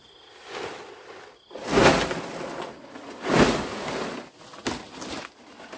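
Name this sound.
insects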